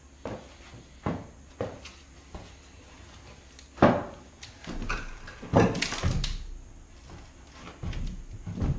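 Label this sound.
stone slab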